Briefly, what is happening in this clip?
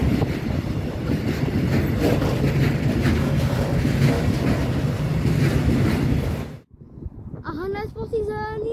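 A long freight train of tank wagons passing close by, its wheels rumbling and clattering steadily on the rails with many sharp clicks.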